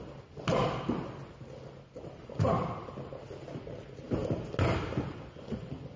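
Strikes smacking into kickboxing pads held by a coach: three loud hits about two seconds apart, each ringing out briefly in a large echoing hall.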